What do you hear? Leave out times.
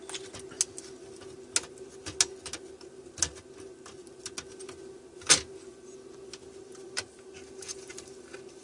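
Sharp plastic clicks and knocks as a laptop motherboard is handled and seated into its plastic base chassis, a dozen or so taps scattered through.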